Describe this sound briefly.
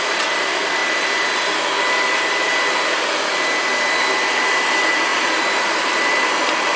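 Liectroux Q5 robot vacuum cleaner running: a steady fan hiss with a thin, high, even whine over it.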